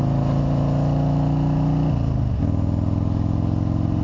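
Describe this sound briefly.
Motorcycle engine running under way, heard from the bike itself.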